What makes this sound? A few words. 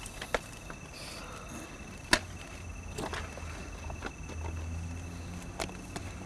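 man's voice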